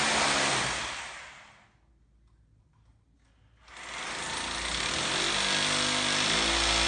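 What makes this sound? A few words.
electric drill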